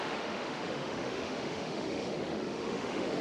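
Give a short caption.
Ocean surf breaking and foam washing up the beach, a steady rush of water.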